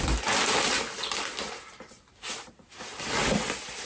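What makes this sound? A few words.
plastic bag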